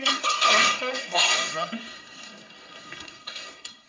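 A metal lathe cuts an aluminium pipe to length. A loud, ringing metallic screech from the cutting tool fills about the first two seconds, then quieter cutting noise follows.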